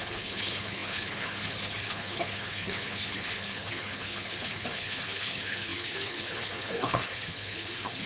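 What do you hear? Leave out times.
Chicken and freshly added vegetables (celery, string beans, carrots) sizzling as they are stir-fried in a frying pan, with a wooden spatula knocking and scraping against the pan about a dozen times at uneven intervals.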